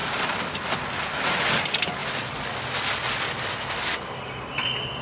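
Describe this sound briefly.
Vegetable peels and greens rustling and crinkling with small clicks as they are handled and dropped into a clay pot for composting.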